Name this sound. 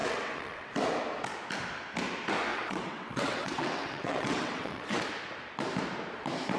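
kick pad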